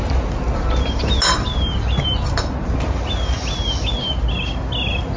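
A small bird singing in the background: a series of short, falling chirps repeated every half second or so. A single sharp click about one and a half seconds in is louder than anything else. A low steady outdoor hum lies underneath.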